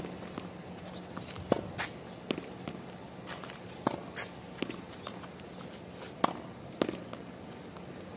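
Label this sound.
footsteps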